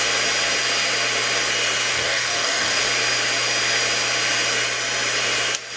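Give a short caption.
Hamilton Beach countertop blender running steadily, blending a thick kale smoothie.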